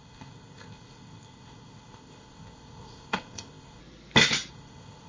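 A dog playing with a plush toy rat on carpet: mostly quiet, with a light tap about three seconds in and a brief, louder burst of rustling noise a little after four seconds.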